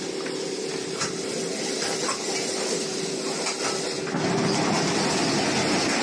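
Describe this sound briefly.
Coffee being made at a street stall: a steady hum underneath.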